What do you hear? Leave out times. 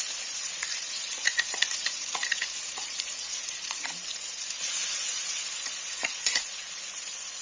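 Ground spice paste sizzling in hot oil in a kadai, with a few light clicks; the oil is well heated and the paste is being fried until its raw smell cooks off.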